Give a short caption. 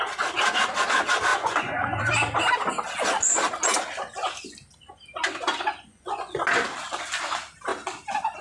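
Domestic chickens clucking.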